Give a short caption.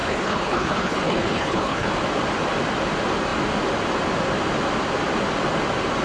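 Steady rushing air noise inside an Airbus A340-300 cockpit on final approach, even and unchanging.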